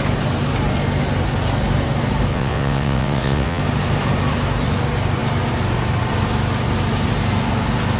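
A steady machine drone, a constant low hum under a rush of noise. A small bird gives one high, falling chirp about a second in.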